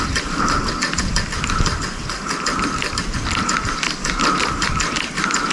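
Fishing reel being cranked: faint, rhythmic mechanical clicking, with a pulse about every two-thirds of a second and quicker small ticks between. A short falling chirp sounds right at the start.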